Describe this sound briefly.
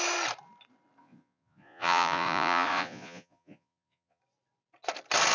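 DeWalt impact tool run in four separate bursts, backing out the water pump bolts one after another.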